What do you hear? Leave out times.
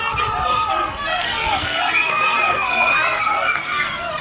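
Softball spectators and players shouting and cheering at once, many high voices overlapping while runners circle the bases.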